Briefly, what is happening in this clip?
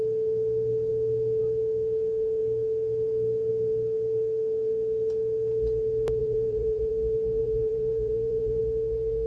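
Aiwa HS-PS100 cassette player playing back a steady pure tone of about 440 Hz during speed calibration.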